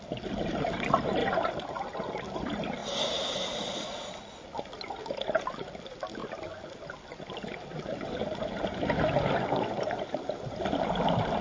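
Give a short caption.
Scuba diver breathing through a regulator underwater.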